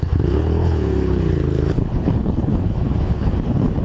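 Sport motorcycle engine running under the rider, heard from a helmet camera with wind rush. The revs swell and then ease off between about half a second and two seconds in, then settle into a rougher steady run.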